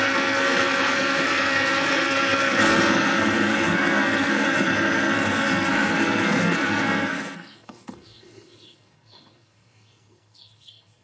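Metal lathe running steadily under power, a loud hum of several held tones over a hiss as it turns a part in a four-jaw chuck. It cuts off sharply about seven and a half seconds in, leaving only faint clicks and handling sounds.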